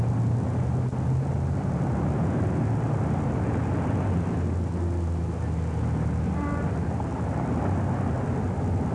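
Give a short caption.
Busy city-boulevard traffic.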